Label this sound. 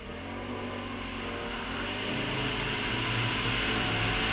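ATV engine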